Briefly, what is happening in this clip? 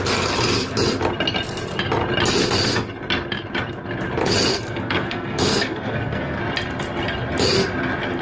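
Glass marbles rolling down a wooden serpentine marble track, rattling in the carved grooves with many irregular clicks and clacks as they bang against the wooden bends.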